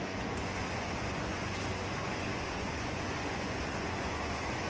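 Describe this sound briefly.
Steady, even background din of a busy wet-market hall, with no single distinct sound standing out.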